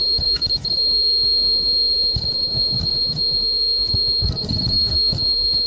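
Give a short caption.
JT-100-S ultrasonic lace cutting machine running, with a steady high-pitched whine held at one pitch over an uneven low rumble as fabric feeds through its cutting wheel.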